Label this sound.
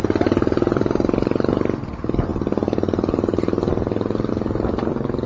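engine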